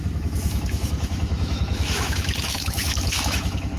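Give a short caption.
Small engine idling steadily with a fast, even low chug.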